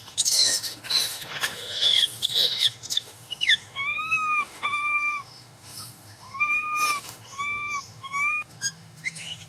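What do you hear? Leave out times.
Animal calls.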